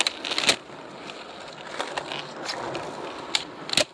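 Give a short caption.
Skateboard wheels rolling over rough asphalt, a steady grinding rumble, broken now and then by sharp clacks of the board hitting the ground.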